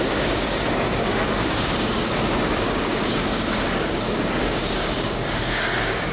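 Toei 6300 series train at an underground station platform, giving a steady, loud, noisy rumble.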